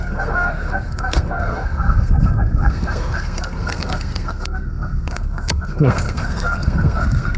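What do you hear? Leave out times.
A flock of geese honking, many calls overlapping and carrying on almost without a break, with a few sharp clicks here and there.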